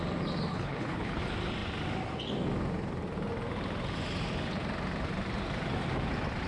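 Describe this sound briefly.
Go-kart driving at speed, its engine and running noise steady and loud throughout, with brief high-pitched squeals a few times.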